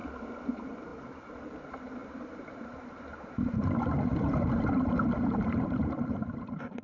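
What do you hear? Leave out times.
Underwater bubbling and rumble of air escaping from a Mark V hardhat diving helmet, with a few sharp clicks.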